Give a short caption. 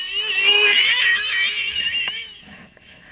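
Radio-controlled Arctic Cat model snowmobile's motor whining, its pitch wavering with the throttle.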